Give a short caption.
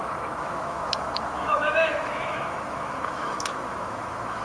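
Ballpark ambience: scattered people's voices calling out over a steady outdoor noise.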